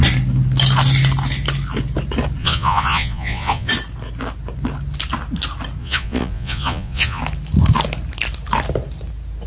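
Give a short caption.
Close-up crunching of crisp, charred dry-fried instant noodles being chewed.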